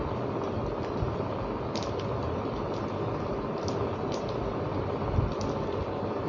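Steady background room noise with a few faint, scattered clicks that sound like typing.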